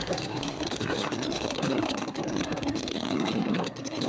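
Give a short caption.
Bicycle being ridden, picked up close on an action camera: steady road and wind noise with frequent short rattling clicks.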